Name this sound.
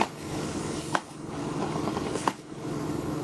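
fan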